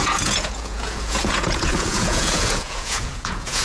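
Rustling and a few short knocks as trash is handled and moved about in a dumpster.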